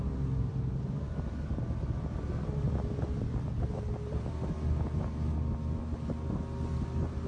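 Motor of a loaded passenger riverboat running steadily under way at speed, with wind buffeting the microphone.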